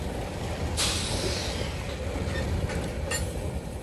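Covered hopper cars rolling slowly past on the rails with a low steady rumble of wheels. A brief hiss starts suddenly about a second in and fades, and a faint click follows near the end.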